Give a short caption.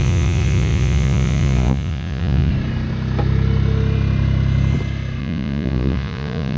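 Jeep Wrangler's engine running at low revs as it crawls over a rock ledge.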